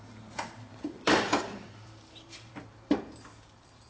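A few sharp knocks and clanks from work at a car's bare front wheel hub, the loudest a little over a second in, over a low steady hum.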